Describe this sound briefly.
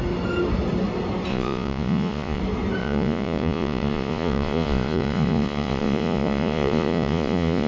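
Freight train's container flat wagons rolling past at close range as the train pulls out and picks up speed.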